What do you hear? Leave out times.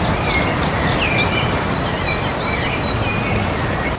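Woodland ambience: small songbirds chirping and whistling over a steady rushing background.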